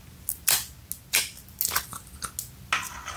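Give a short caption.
Clear slime being handled in and pulled out of a green plastic mold.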